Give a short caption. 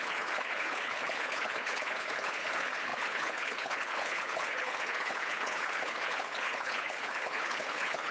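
Theatre audience applauding: dense, steady clapping of many hands that holds at an even level throughout.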